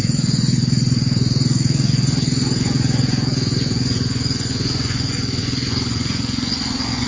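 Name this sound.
insects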